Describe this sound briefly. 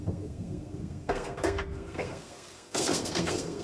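An old lift car running with a low hum.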